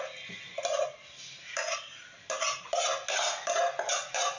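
A metal spoon scraping and clinking against the inside of a stainless steel saucepan in a run of short, irregular strokes, roughly two to three a second, as thick pepper sauce is scooped out.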